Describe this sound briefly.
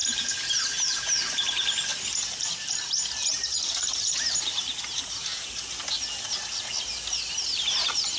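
Many birds calling together: a dense chorus of rapid, high chirps.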